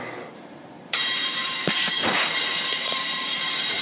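Small spark-gap Tesla magnifying transmitter switching on about a second in: a sudden, loud, steady buzzing hiss with a few sharp cracks as sparks break out from the top load.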